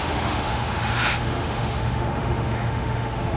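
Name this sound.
machinery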